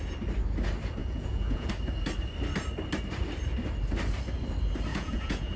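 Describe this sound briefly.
Subway train running along the station track, its wheels clicking steadily over the rail joints. A high wheel squeal comes and goes throughout.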